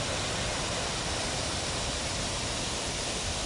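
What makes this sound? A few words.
waterfall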